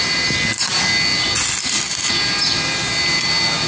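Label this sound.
machine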